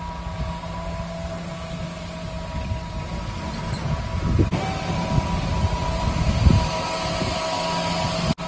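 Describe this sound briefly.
Railway station ambience: a steady mechanical hum with faint steady tones, such as a train or station equipment gives off.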